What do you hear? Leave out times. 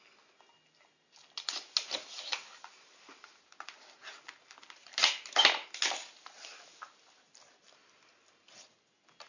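A Cardigan Welsh Corgi nosing and pawing at a wooden Nina Ottosson puzzle board, shoving its sliding blocks along their tracks to get at hidden treats. It makes irregular bursts of clattering clicks and scraping, with short pauses between them.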